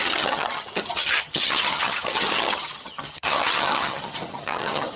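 Junk and debris clattering and crashing as trash is handled and dumped, in a run of noisy, crackling stretches with a sudden break about three and a half seconds in.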